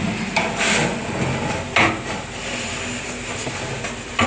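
Countertop electric oven door being handled and opened: a sharp click about two seconds in and another near the end, with a few softer knocks between.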